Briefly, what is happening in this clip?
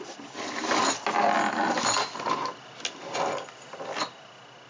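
Handling noise as a soldering rework station and its cables are taken out of their packaging: scattered clicks and light clinks.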